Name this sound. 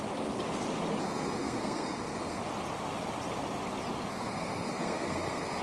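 background noise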